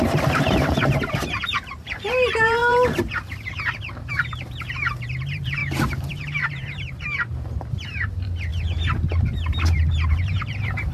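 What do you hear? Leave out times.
A flock of three-week-old Cornish Cross chicks peeping continuously in quick, high chirps.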